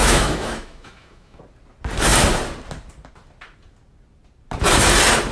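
Curtain being drawn: three quick swishes of fabric about two seconds apart, the first two followed by a few light clicks.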